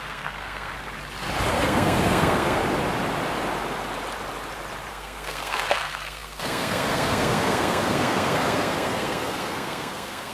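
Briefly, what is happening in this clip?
Sea waves breaking and washing up a shingle beach over the pebbles.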